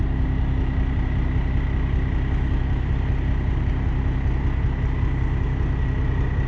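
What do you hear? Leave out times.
Heavy diesel dump truck engine running steadily with a thin, steady high whine over it, while the truck backs up and tips its bed.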